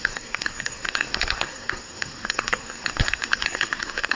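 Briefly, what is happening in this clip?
Mountain bike ridden over rough hill grass: irregular clusters of clicking and rattling from the bike and its mounted camera.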